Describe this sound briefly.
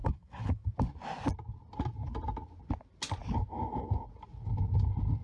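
A wrench on the brake caliper's 14 mm brake-hose banjo bolt as it is loosened: irregular metal clicks and knocks, with a couple of short scraping bursts.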